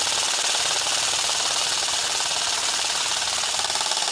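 Airsoft M16 BB rifle firing one long continuous full-auto burst of rapid shots at a graphics card, cutting off abruptly near the end.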